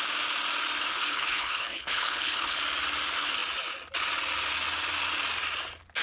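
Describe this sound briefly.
Ryobi electric hedge shears running with a steady buzz as they clip the candle tips off a mugo pine. The motor stops for a moment several times and starts again.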